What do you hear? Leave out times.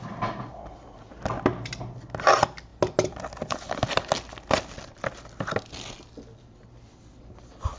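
Foil-and-plastic card pack wrapper crinkling and being torn open by hand, in two busy stretches of dense crackling with a quieter spell of handling between them.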